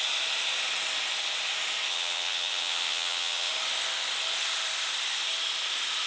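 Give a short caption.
Angle grinder with a cup wire brush scrubbing rust off an electric motor's housing: a steady whirring grind.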